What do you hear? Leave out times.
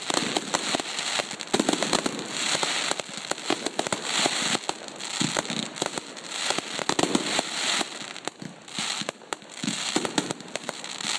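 Fireworks display.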